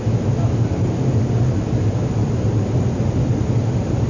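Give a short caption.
Steady low drone of a ship's machinery and ventilation.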